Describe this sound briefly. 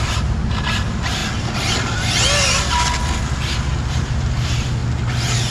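ARRMA Felony 6S radio-controlled car's brushless motor whining in repeated bursts as it is driven hard on concrete, the pitch rising and falling with each burst of throttle, over a steady low hum.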